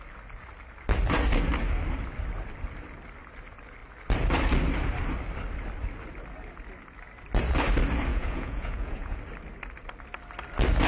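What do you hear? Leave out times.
Ceremonial artillery salute.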